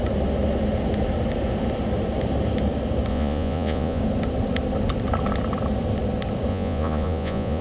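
Car driving, heard from inside the cabin: a steady low rumble of road and engine noise, with scattered light clicks and ticks.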